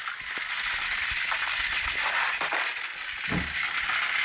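Battery-powered Thomas & Friends toy trains running on plastic track: a steady mechanical rattle of small motors and wheels, with a couple of clicks and a low knock a little past the middle.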